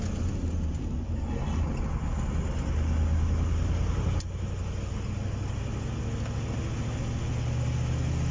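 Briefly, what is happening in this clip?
Car cabin noise while driving on a highway: a steady low rumble of engine and tyres.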